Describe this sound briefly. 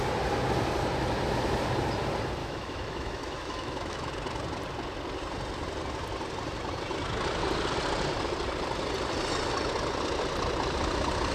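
English Electric diesel-electric locomotives running under power with a passenger train.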